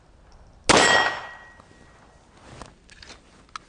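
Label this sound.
pistol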